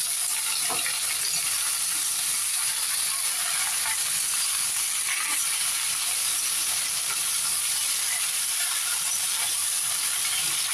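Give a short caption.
Leafy amaranth greens sizzling as they fry in hot oil in a steel wok, being stirred with a metal spoon. The sizzle is steady, with a few brief scrapes and clicks of the spoon against the pan.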